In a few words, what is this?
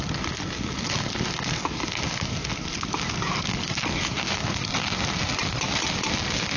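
campfire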